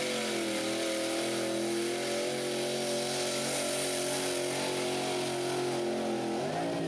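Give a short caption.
Lifted mega truck engines revving hard under load as the trucks drive through a dirt hill-and-hole course, the pitch rising and falling with the throttle.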